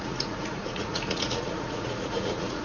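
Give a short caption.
Knife cutting along the back of a scaled bream on a wooden board: faint, scattered scratchy clicks and crunches as the blade works through skin, scales and fin bones.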